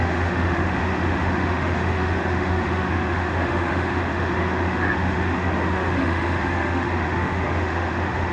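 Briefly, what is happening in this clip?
Mount Washington Cog Railway diesel locomotive running as it moves a passenger coach along the cog track.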